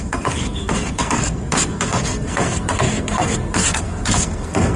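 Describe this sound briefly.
A metal spatula clattering and scraping on a large steel shawarma tray as shaved chicken is chopped and tossed.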